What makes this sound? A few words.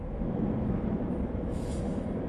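rope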